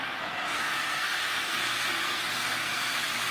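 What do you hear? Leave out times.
Automatic stone profiling machine with twin diamond circular saw blades cutting wet stone slabs: a steady, loud grinding hiss with a high whine from the blades.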